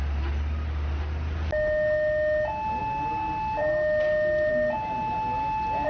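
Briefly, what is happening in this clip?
A coach bus's engine and passing road traffic.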